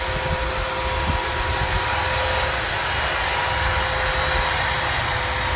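Outdoor ambience with wind buffeting the microphone, plus a faint steady hum that stops shortly before the end.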